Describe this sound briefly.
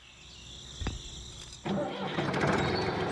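Vehicle engine running in three stretches that start and stop abruptly, with birds chirping in the quiet gaps between them.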